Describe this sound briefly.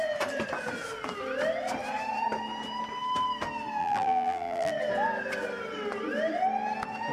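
Police siren wailing.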